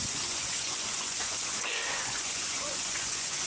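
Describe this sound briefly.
Steady rushing hiss like splashing water.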